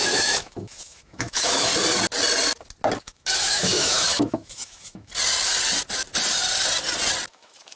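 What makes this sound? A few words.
drill brush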